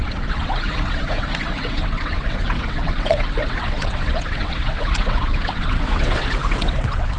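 Shallow stream running over stones, a steady babbling trickle, with small splashes and drips from a hand in the water as a brown trout is released.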